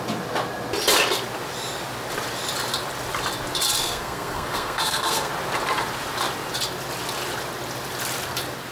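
Metal roasting skewers clanking and scraping against a stainless steel bowl as they are stirred and rinsed, with water pouring and splashing over them. A handful of sharp metallic clanks, the loudest about a second in and near the fourth second, over a steady hiss.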